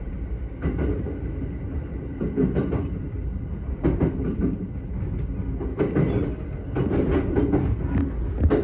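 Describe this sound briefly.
Train running along the line, heard from inside the leading car: a steady rumble of wheels on rails.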